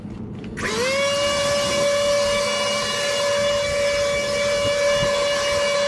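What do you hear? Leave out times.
A battery-powered handheld yard tool's motor runs at full speed with a steady high whine.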